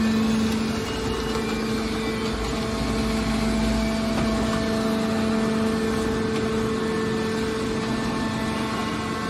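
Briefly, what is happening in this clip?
Horizontal hydraulic scrap steel baler's power unit running, a steady machine hum with a constant low tone over a noisy mechanical whir.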